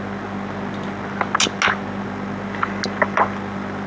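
A few faint computer keyboard and mouse clicks in two short clusters, about one and a half and three seconds in, over a faint steady hum.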